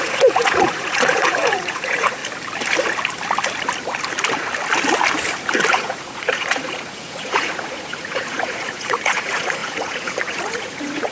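Water splashing and sloshing around a swimmer carrying a child on his back, in irregular strokes, with a louder splash about eleven seconds in.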